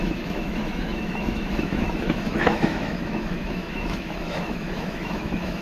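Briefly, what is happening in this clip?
Mountain bike being ridden: steady rumble of tyres on rough ground and rattling of the bike, with a few sharp clacks.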